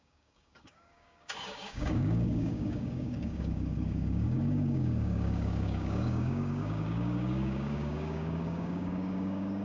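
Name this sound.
car engine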